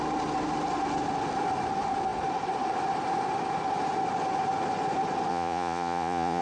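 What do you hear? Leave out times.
Motorized aluminium track-maintenance cart running steadily along the rails, heard from on board: an even motor note with the rolling of its wheels.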